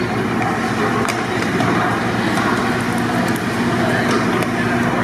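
Steady background noise of a busy outdoor cooking area: a constant low hum with a few light clicks.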